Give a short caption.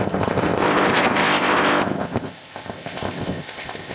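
Express train running at high speed, heard from an open coach doorway: wheels clattering over the rails under a rush of wind on the microphone.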